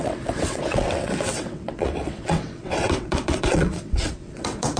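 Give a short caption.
Hands working a cardboard toy display box and its plastic potion bottle.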